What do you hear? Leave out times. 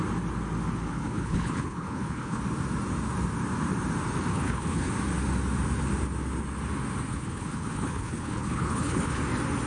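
Loaded ore hopper cars rolling past on the track: a steady rumble of steel wheels on rails.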